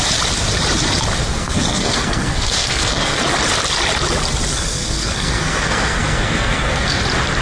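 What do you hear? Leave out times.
Shallow sea water washing and lapping right at the microphone, with wind noise on the microphone.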